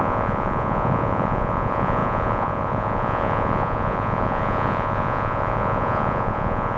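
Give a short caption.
Car driving at highway speed: steady tyre and road noise with a low engine hum, unchanging throughout.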